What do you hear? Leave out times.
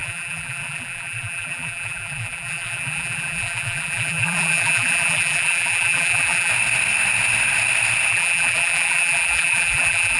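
Car engine and tyre noise while driving at a steady pace.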